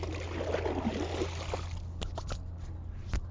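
A hand splashing and swishing the water of a swimming pool at its edge for about two seconds. A few light clicks follow.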